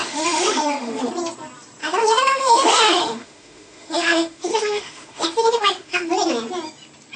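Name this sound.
speech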